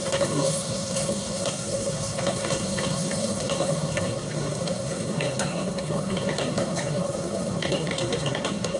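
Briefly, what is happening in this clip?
Butter and chili flakes sizzling as they fry in an enamelled pot, with a spatula stirring and scraping against the pot in sharp clicks and taps.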